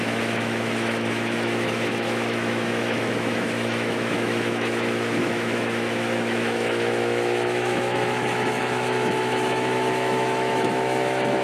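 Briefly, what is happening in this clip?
Motorboat's outboard engine running steadily under way, over a rush of wind and water.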